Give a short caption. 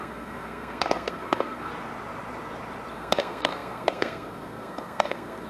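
Baseballs smacking into leather gloves during a game of catch: a series of sharp pops at irregular intervals, some in quick pairs.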